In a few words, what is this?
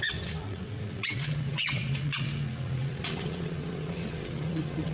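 animal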